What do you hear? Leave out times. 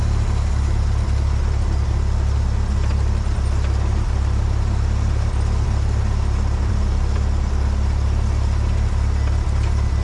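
Single-engine light aircraft's piston engine and propeller running, heard from inside the cockpit as a loud, steady low drone.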